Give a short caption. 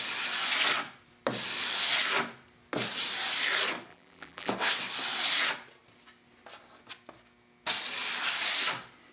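Large Japanese saw blade, ground and hooked into a hand scraper, scraping across a wooden board in repeated dry rasping strokes.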